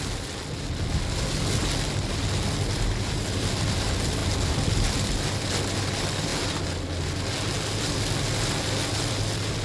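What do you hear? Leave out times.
Heavy rain pelting a moving car's roof and windshield, heard from inside the car, over the low rumble of the car and its tyres on the wet road.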